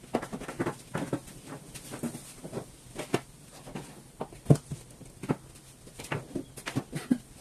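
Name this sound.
power tool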